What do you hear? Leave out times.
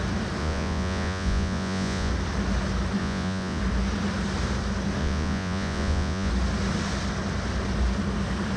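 Loud, steady rushing and churning of pumped water forming a standing wave in an artificial surf pool, with a steady low hum underneath.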